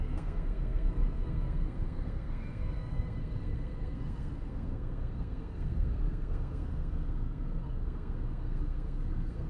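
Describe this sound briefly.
A MetroLink light rail car in motion, heard from inside: a steady low rumble of wheels on track with scattered sharp clicks and faint high squealing tones.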